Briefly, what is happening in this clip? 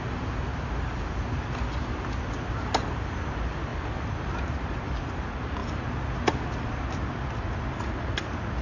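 Tennis balls struck by racquets.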